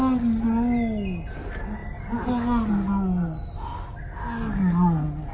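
A dog howling in about three long, drawn-out calls, each rising and then falling in pitch. A sharp click near the end where the sound cuts off.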